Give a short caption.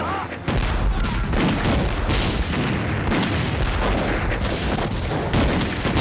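Battle gunfire, many rifles and automatic weapons firing rapidly and overlapping.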